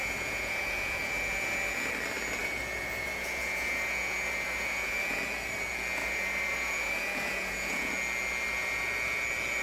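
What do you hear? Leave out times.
Handheld electric mixer running steadily, its beaters turning in thick brownie batter, with a steady high-pitched motor whine.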